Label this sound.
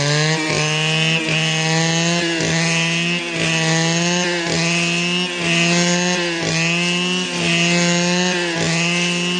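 two-stroke engine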